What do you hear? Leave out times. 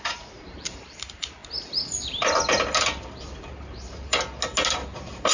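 Hand socket ratchet clicking in several short bursts, with small metal clinks of the socket, as the bolts on a wing mower's belt cover are loosened.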